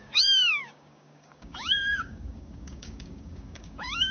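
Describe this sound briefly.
Kitten meowing: short, high meows that rise and fall in pitch, coming in quick runs of several at a time with brief pauses between.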